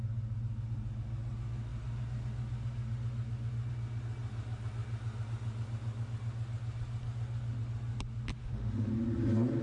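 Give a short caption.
Exhaust of a 2004 Ford Mustang Mach 1's 4.6-litre four-valve V8, idling with a steady, even low pulse.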